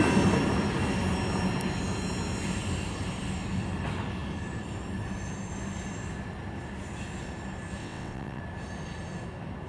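The last cars of a CSX mixed manifest freight train rolling away: steel wheels rumbling and clattering on the rails, fading steadily, with thin high squeals from wheel flanges grinding on the curve.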